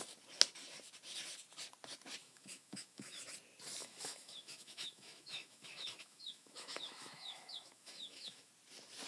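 Baby chicks peeping: many short, high chirps, one after another. Rustling and clicks are mixed in, with one sharp click about half a second in as the loudest sound.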